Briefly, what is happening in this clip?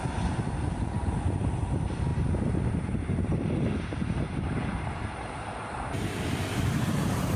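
Batik Air jet airliner's engines passing close by.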